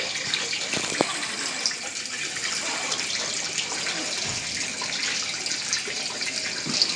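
A steady, even rushing noise like running water, with one sharp click just over half a second in.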